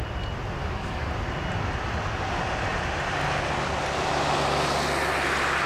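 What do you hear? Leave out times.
Boeing 787-9's Rolls-Royce Trent 1000 turbofans at takeoff thrust as the airliner accelerates down the runway: loud, steady jet noise with a low hum underneath.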